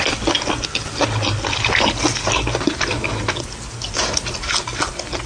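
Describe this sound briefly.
Close-miked chewing of crunchy food.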